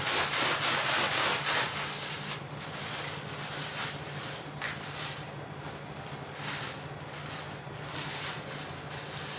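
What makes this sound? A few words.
peanuts pouring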